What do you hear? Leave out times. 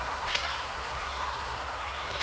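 Open-air field ambience.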